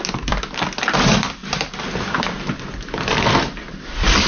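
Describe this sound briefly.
Irregular crunching, scraping and knocking of footsteps and handling over debris and broken material.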